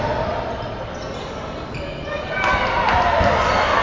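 Basketball bouncing on a hardwood court during live play, with voices from players and spectators echoing in a large gym.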